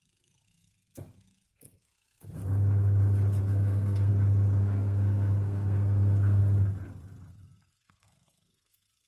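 Wash motor of a Godrej semi-automatic washing machine starting after two light clicks, then running with a steady strong low hum as it turns the drive through the freshly refitted belt, running smoothly. About four seconds later it cuts out and winds down over about a second.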